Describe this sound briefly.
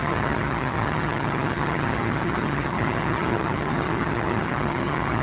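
Amtrak Northeast Regional passenger cars rolling past a station platform, with the steady noise of steel wheels running on the rails.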